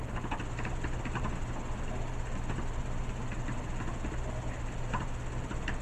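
Light, irregular clicks of a computer keyboard being typed on, a dozen or so keystrokes spread unevenly, over a steady low hum.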